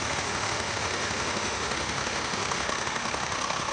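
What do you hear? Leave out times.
Tractor engine running steadily at low speed while towing a loaded wooden trailer.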